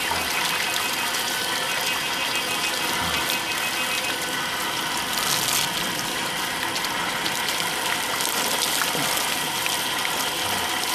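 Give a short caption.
Water running steadily from a garden hose and splashing onto skin and the ground, a continuous gushing spray.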